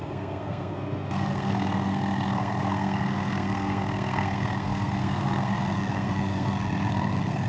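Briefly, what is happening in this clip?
Hovering light helicopter: a steady drone of rotor and turbine with a constant low pitch.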